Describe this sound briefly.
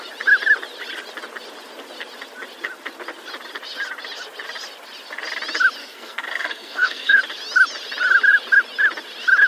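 Northern pintail calls.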